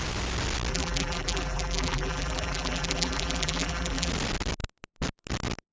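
Loud, steady static hiss with a low hum from an analog FPV drone video receiver, cutting out to silence several times in quick succession about four and a half seconds in.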